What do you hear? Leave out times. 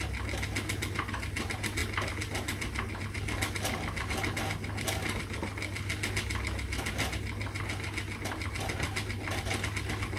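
A spinning wheel running steadily while plying silk and merino singles into yarn: an even mechanical whirr with many faint ticks.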